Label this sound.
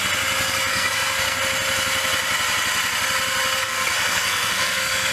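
electric winch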